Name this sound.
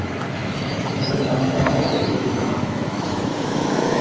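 vehicle engine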